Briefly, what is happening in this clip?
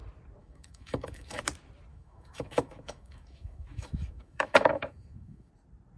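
Knife cutting and scraping at a beef leg on a wooden cutting board, with irregular knocks as the heavy leg and the knife meet the wooden boards.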